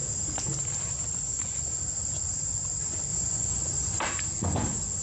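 Crickets giving a steady, high-pitched trill, with a few short knocks near the end.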